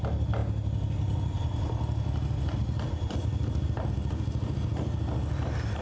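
An engine running steadily at idle: a loud, unbroken low rumble with faint scattered ticks over it.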